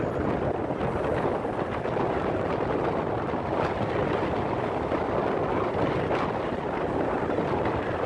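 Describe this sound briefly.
Steady rush of road and wind noise from a car moving at freeway speed.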